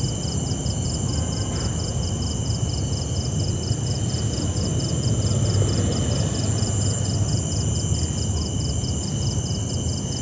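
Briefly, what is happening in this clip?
Chorus of crickets and other night insects: a steady high-pitched trill, with other calls pulsing rapidly and evenly alongside it and a fainter steady tone lower down.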